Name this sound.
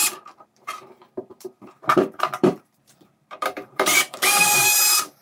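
electric screwdriver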